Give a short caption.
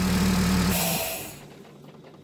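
Caterpillar 3116 turbo diesel of an LMTV military truck running under load as the truck climbs onto a railroad tie.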